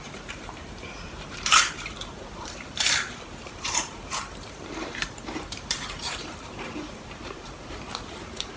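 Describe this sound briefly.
Close-up eating sounds: crisp papad crunched in irregular sharp crackles, about a dozen spread out, with quieter chewing between them.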